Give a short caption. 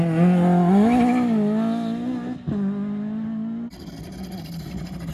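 Rally cars driven hard on a tarmac stage, one after another: engines revving up and dropping as they brake and change gear, with tyre squeal. The sound jumps abruptly from car to car several times.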